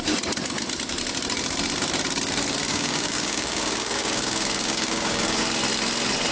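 Honda J35 V6 engine turning a propeller on a test stand, running with a rapid firing beat. Its speed rises about one and a half seconds in, holds, and drops back near the end. The tuner reports the engine running very rich and is checking its timing.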